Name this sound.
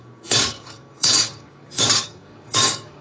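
hammer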